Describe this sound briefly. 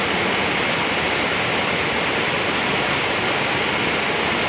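Steady rushing noise, even and unbroken.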